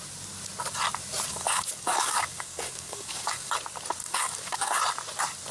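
Metal ladle stirring chunks of fried partridge meat in an aluminium pot, scraping against the pot in irregular strokes, a few a second, starting about half a second in.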